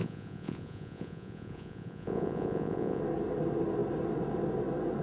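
A couple of faint knocks, then about two seconds in a Scania truck's diesel engine idling, a steady hum.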